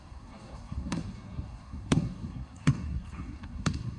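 Basketball being dribbled on a wooden gym floor: four thumping bounces about a second apart.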